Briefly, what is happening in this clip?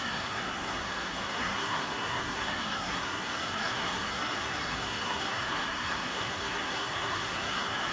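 Krones Lavatec KD-2 double-ended bottle washer running: a steady, loud industrial whir and rush with faint high whines laid over it.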